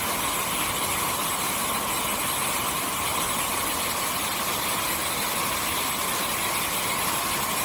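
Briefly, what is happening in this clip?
A stream's water running in a steady, unbroken rush, with faint steady high-pitched tones over it.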